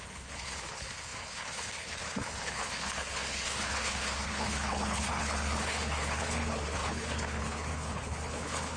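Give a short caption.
2004 Chevrolet 3500 service truck's engine running as the truck drives slowly past on gravel, growing louder as it comes near and easing off as it pulls away, with tyres crunching on the gravel.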